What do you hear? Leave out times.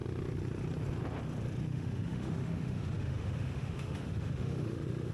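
Enduro motorcycle's engine running continuously, its speed rising and falling a little now and then.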